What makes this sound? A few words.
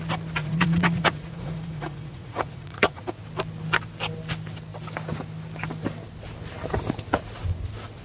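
fabric handling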